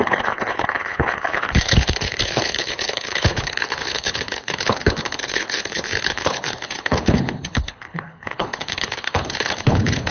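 TNT Living the Dream 500g firework fountain burning: a steady hiss with dense crackling and several louder pops scattered through it.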